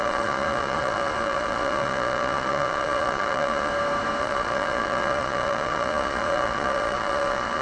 one of two tubes of unclear purpose, kalmistupark, tallinn